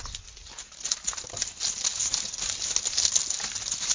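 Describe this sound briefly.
Hooves of a tightly packed flock of rams shuffling and crunching on loose gravel.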